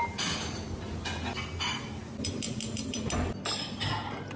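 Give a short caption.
Metal cutlery clinking and scraping against a ceramic plate as a spoon and knife work through pieces of braised meat.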